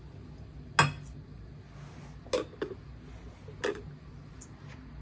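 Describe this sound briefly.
A series of short knocks and clinks as V60 coffee drippers, glass servers and scales are handled and set down on a table, about seven in all.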